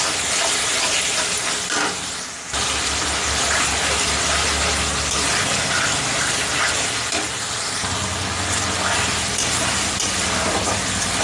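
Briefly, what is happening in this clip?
Masala paste sizzling in oil in a kadai while a metal spatula stirs and scrapes it, with a few sharp clicks of the spatula against the pan.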